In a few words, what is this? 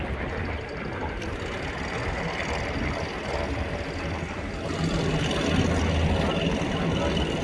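engine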